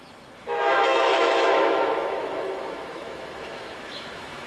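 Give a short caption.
Horn of an approaching electric passenger train.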